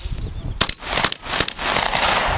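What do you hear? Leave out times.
A string of handgun shots, about nine, mostly in quick pairs.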